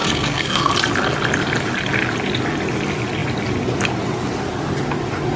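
Water pouring in a stream into a ceramic mug over a tea bag, splashing as the mug fills. A single sharp click about three and a half seconds in.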